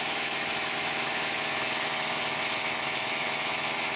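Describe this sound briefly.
Small diesel engine of a Thermo King truck APU running at a steady idle after a water pump replacement, with the coolant just bled of air.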